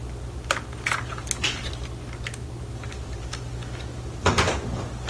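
Hands handling a Canon PowerShot SX420 IS compact camera and its packaging: scattered light clicks and rustles, with a louder rustle about four seconds in, over a low steady hum.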